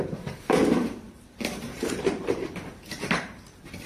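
Plastic sprayer parts being taken out of a knapsack sprayer's plastic tank and set down on a table: a series of knocks and rattles, the loudest just under a second in.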